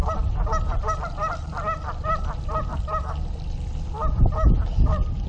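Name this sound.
goose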